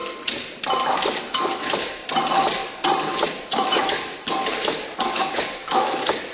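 Hand drums and small percussion playing a steady, repeating rhythm of sharp strokes, several of them ringing briefly.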